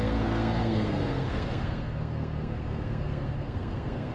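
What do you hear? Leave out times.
Motorcycle engine idling steadily at a standstill.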